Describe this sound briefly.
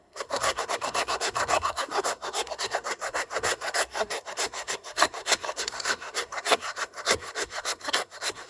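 The 90-degree spine of a Becker BK9 knife scraping a stick of fatwood in rapid, even back-and-forth strokes, shaving off fine scrapings for tinder.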